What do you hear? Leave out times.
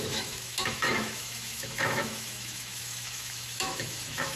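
Butter with garlic and herbs sizzling steadily in a cast-iron skillet on low heat as filet mignon steaks are basted.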